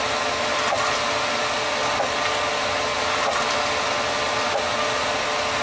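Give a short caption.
Encad NovaJet 750 wide-format inkjet printer printing.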